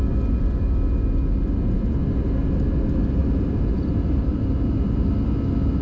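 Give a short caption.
Airbus A320's jet engines at takeoff thrust, heard from inside the cabin: a steady loud rumble with several high, steady fan tones over it, as the aircraft rolls down the runway and lifts off into the climb.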